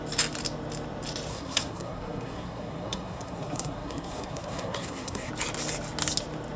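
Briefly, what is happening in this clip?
Kitchen knife cutting through fish fillets on a cutting board: short, irregular scrapes and taps.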